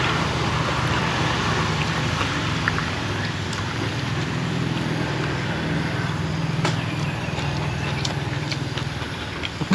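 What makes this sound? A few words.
vehicle engine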